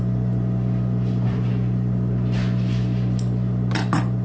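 Industrial sewing machine standing idle, its motor humming steadily while fabric and thread are handled at the presser foot. A few light clicks and a brief rustle, then two sharp clicks close together near the end.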